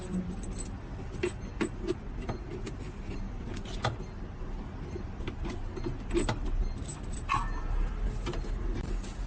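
Scattered small clicks, taps and rattles of a cable and its round metal plug being handled and fitted into a socket on a desktop inkjet printer, with a sharper knock about seven and a half seconds in.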